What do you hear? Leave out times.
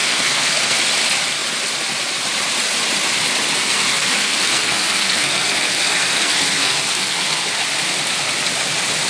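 Small waterfall pouring and splashing down a layered rock face: a steady, loud rush of falling water.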